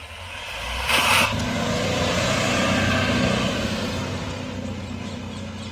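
Mahindra Bolero's three-cylinder diesel engine revving under load as the SUV spins its wheels through loose dry dirt. The sound swells as it comes close, with a brief loud rush of noise about a second in, then eases off as it pulls away.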